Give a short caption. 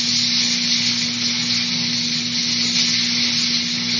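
Compressed air hissing steadily out of an air compressor tank's opened valve, slowly fading as the tank pressure drops.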